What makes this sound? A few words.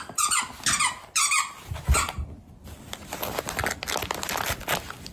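wrapped package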